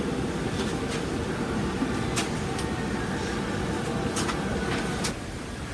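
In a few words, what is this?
background rumble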